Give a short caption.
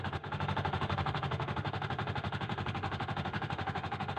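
Engine of a motorized outrigger boat running steadily under way, an even, loud chugging.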